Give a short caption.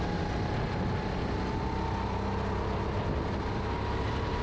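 Single-cylinder four-stroke Honda GX270 engine of a SODI RT10 rental kart running under load, heard onboard.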